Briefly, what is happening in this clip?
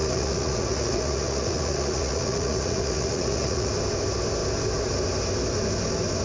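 Cockpit noise of an A-10 Thunderbolt II in flight, its twin TF34 turbofan engines giving a loud, steady drone with a few steady whining tones over it.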